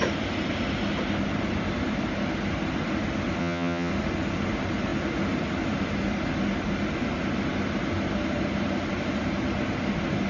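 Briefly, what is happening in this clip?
Cabin noise inside a Proterra Catalyst BE35 battery-electric bus: a steady low hum and rumble.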